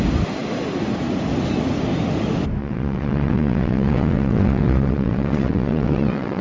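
Wind buffeting the microphone over the steady rush of ocean surf breaking on the beach; the high hiss drops away suddenly about three seconds in, leaving a duller rumble.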